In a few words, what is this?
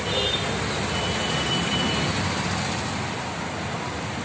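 traffic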